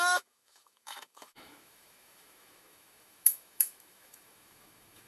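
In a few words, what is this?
desoldering gun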